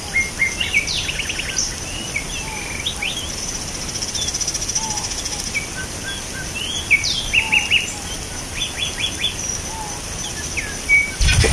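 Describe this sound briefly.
Wild birds chirping and calling over a quiet outdoor background.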